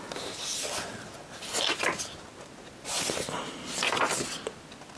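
Pages of a printed booklet being turned by hand: three soft paper rustles, about two, three and four seconds in.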